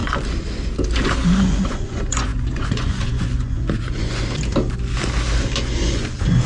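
Hands working low-voltage wiring and plastic wire nuts: scattered light clicks and rustles over a steady low hum.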